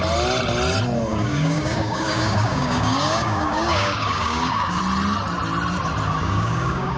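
A drift car's engine revving up and down over and over as its rear tyres squeal, sliding sideways on asphalt.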